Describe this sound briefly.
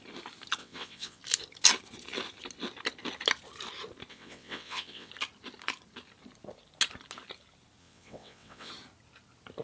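A person eating crunchy food up close.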